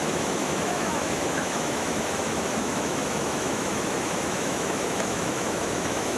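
Steady rushing of a rocky mountain river.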